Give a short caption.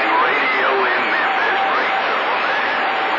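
CB radio receiving distant skip: faint, garbled voices through heavy static.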